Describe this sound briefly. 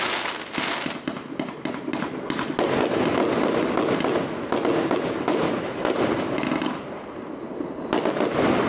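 A 62-shot, 25 mm consumer firework cake (Celtic Fireworks Bish Bash Bosh) firing: a rapid, unbroken run of launch thumps and shell bursts over a steady crackle.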